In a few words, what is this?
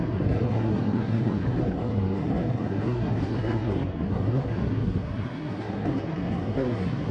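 bullet train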